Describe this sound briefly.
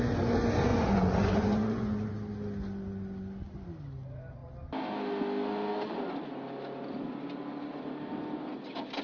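Volvo 240 rally car's engine pulling hard, heard from inside the cabin, its pitch stepping as it goes up through the gears.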